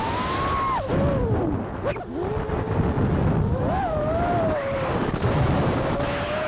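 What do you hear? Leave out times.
FPV quadcopter's brushless motors whining, the pitch following the throttle.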